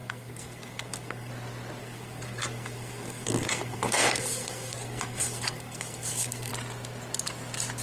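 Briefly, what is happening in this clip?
Logitech G500s gaming mouse being handled and pressed: irregular small plastic clicks and taps from its shell and buttons, with a few louder clacks, over a steady low hum.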